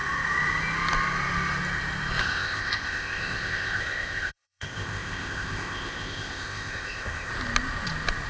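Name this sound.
street traffic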